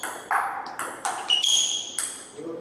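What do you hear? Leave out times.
Table tennis ball clicking back and forth between paddles and table in a fast rally, with a few short high squeaks during the rally.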